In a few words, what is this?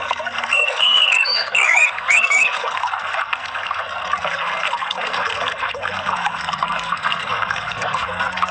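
flowing water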